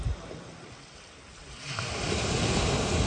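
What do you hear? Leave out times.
Outdoor wind and sea-surf noise on a beach.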